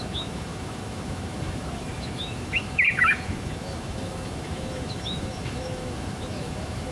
Ein Hod, Israel - 01 village 5am
5am, sun rise, birds and flys